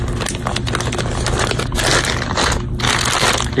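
Crinkling and rustling of a clear plastic zip-top bulk bag of soft-plastic jig trailers being handled, a scatter of irregular crackles, over a low steady hum.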